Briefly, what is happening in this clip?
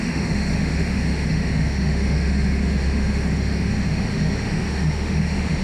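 Safari tram running steadily at low speed: a constant low rumble and hum from the vehicle.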